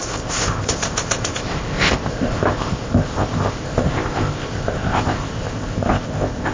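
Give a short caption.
Flour being sifted through a fine mesh sieve into a glass bowl of whipped egg batter.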